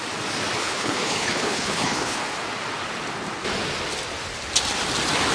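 Sea waves washing onto a shingle beach: a steady hiss of surf that swells and eases slightly.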